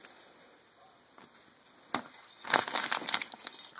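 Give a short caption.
A cat batting and pushing at a tablecloth: cloth rustling and crinkling.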